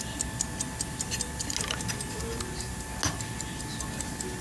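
Hamilton Grade 927 17-jewel pocket watch movement ticking quickly and faintly, about five ticks a second. A little over three seconds in, the gold-filled hunter case snaps shut with one sharp click.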